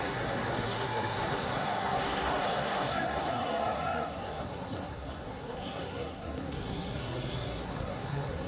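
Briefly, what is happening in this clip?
Busy outdoor street ambience: road traffic running steadily, short horn-like toots now and then, and the voices of a gathered crowd talking among themselves.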